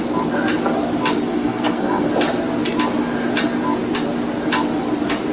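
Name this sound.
heart monitor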